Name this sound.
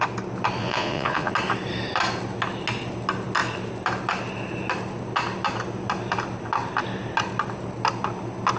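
Lego bricks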